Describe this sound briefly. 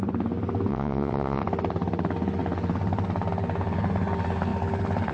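CH-47 Chinook tandem-rotor helicopter in flight, its rotors beating in a rapid, steady chop over a low engine drone.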